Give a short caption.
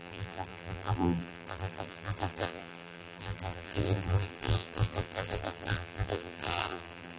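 Computer keyboard being typed on.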